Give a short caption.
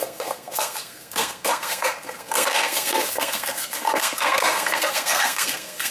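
Hands unpacking a small cardboard box: rustling paper inserts and cardboard.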